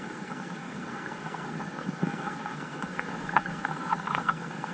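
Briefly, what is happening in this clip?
Underwater ambience picked up by a GoPro in its waterproof housing: a steady, muffled hiss with scattered faint ticks and clicks.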